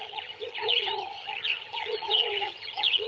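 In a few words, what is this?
animal calls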